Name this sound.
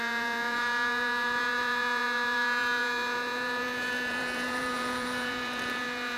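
model aircraft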